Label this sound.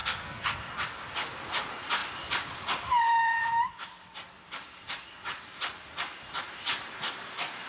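steam locomotive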